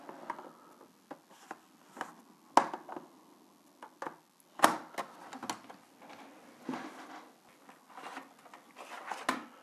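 Scattered plastic clicks and knocks from a Lenovo Ideapad 100-15IBY laptop as its optical drive is pulled out of its bay, with two sharper knocks about three and five seconds in. The drive resists coming out.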